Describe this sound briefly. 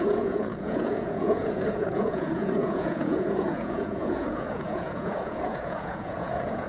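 Hand ice auger drilling into river ice as it is cranked round.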